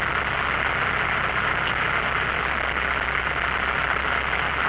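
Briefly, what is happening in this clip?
Single-engine light aircraft's piston engine and propeller at low taxi power, a steady drone heard from inside the cockpit.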